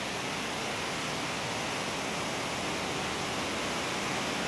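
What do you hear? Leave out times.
Small, wide waterfalls and shallow cascades of a mountain stream pouring over flat bedrock.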